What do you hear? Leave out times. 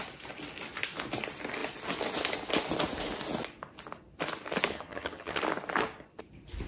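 Chestnut shells being peeled by hand.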